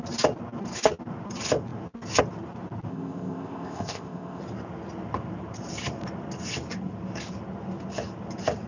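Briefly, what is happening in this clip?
Cleaver chopping celtuce stem into thin strips on a plastic cutting board.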